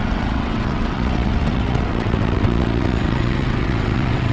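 Steady rain mixed with street traffic, with a motor vehicle engine running close by as a low, steady hum.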